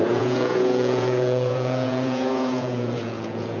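A truck's engine running as it passes on the street: a steady drone whose pitch shifts a little about halfway through.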